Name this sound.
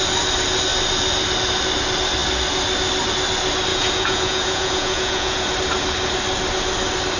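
TIG welder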